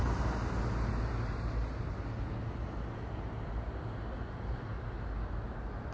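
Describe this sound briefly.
Low, steady drone of the Lockheed C-130J Hercules' four turboprop engines as it approaches to land.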